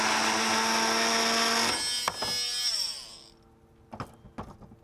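Oscillating multi-tool cutting the plastic trim ring of a roof fan, a loud steady buzz. About two seconds in it is switched off and winds down with a falling whine, followed by two light knocks.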